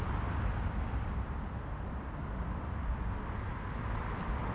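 Steady outdoor background noise: a low, uneven rumble with distant traffic hum, no distinct event.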